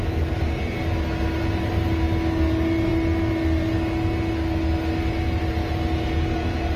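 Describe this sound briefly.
Steady engine drone and low rumble inside a farm machine's cab as it drives across a rough field.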